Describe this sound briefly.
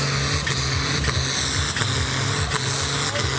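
Diesel engine of a tractor-pulling tractor running loud and steady at high revs, its pitch holding nearly constant.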